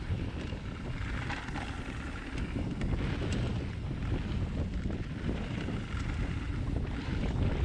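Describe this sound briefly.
Wind rushing over a camera microphone on a mountain bike riding downhill, with the tyres crunching on the dirt trail and occasional knocks and rattles from the bike over bumps.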